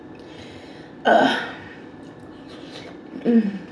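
A woman's short, loud throat-clearing cough about a second in. Near the end comes a brief hummed "mm" with a falling pitch as she eats.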